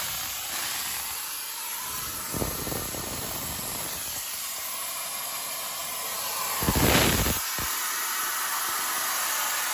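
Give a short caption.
Compressed air hissing out of the bottom drain tap of a compressor air tank made from an old gas bottle, blowing out condensation.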